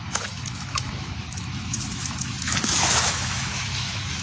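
A cast net thrown over shallow water, landing with a rushing splash about three seconds in, after a few small splashes and drips. A steady low hum runs underneath.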